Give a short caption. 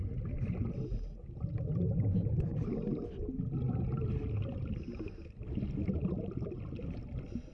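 Underwater bubbling and gurgling.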